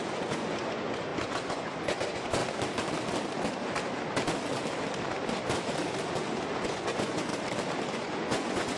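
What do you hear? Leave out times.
Fireworks display going off, loud and without a break: a dense barrage of bangs and crackling.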